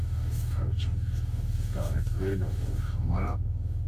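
Car engine idling, a steady low hum with an even pulse, heard from inside the cabin. A man speaks in the second half.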